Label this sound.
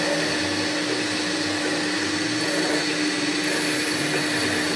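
lathe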